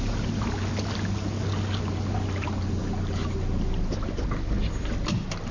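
Outboard motor on a small aluminium motorboat running steadily under way, a low even drone. A few sharp clicks come near the end.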